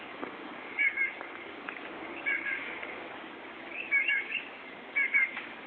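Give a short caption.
Small birds chirping.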